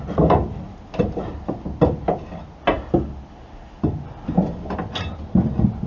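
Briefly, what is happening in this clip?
Hand tools and loose metal parts clinking, knocking and scraping at irregular intervals during work on a car's rear axle.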